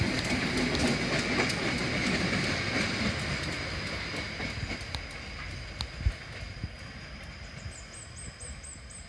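A railway work train of a crane car, flat wagons and a coach rolling past on the track, wheels clicking over the rail joints, its rumble fading steadily as it moves away.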